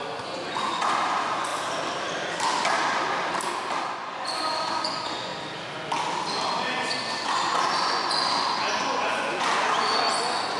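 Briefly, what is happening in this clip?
Handball game in an echoing indoor hall: sharp smacks of the rubber ball off gloved hands and the wall, short high squeaks of sneakers on the court floor, and indistinct voices of the players.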